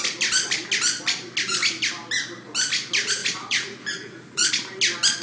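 Dog chewing a squeaky toy, setting off rapid repeated squeaks, about three or four a second, with a couple of short pauses.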